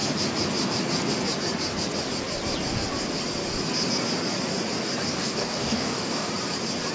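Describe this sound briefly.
Beach ambience: waves washing steadily on the shore, with a high, fast-pulsing buzz running over it unchanged throughout.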